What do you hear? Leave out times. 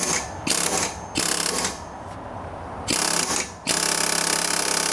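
Pneumatic air hammer driving a shock-driver socket adapter against a stuck oxygen sensor in a catalytic converter pipe: four short bursts.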